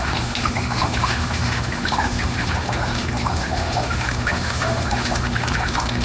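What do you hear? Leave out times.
Water trickling and splashing steadily into a small tub pond from a fountain or waterfall outlet, as a dense patter of small drips, over a low steady hum.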